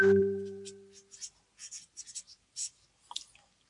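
Pen writing on paper in short, faint scratchy strokes. Right at the start a sharp click is followed by a brief ringing tone that dies away within about a second, the loudest sound here.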